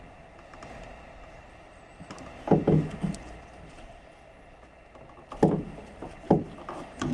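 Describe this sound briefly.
Hands twisting plastic wire nuts onto the switch wires and working the wires at a plastic electrical box: irregular clicks, scrapes and rustles in short clusters.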